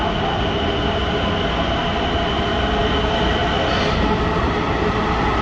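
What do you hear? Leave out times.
Long Island Rail Road electric train pulling in along an underground station platform.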